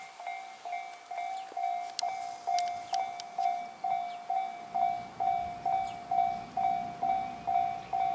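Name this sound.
crossing bell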